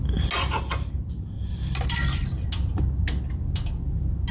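A few light metallic clicks and clinks, scattered and brief, over a low steady hum.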